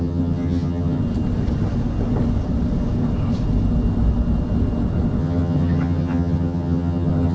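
Steady low rumble of room background noise with a faint hum, and a few faint clicks.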